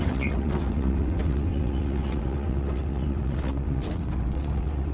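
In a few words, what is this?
diesel engine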